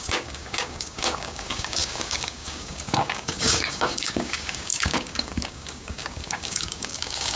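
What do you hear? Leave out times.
Close-miked eating sounds: a soft cupcake taken from a wooden spoon and chewed, with many short, sharp mouth clicks and smacks at irregular intervals.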